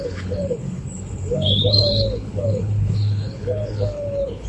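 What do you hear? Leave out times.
Pigeons cooing faintly in short repeated phrases, with small birds chirping high above them now and then.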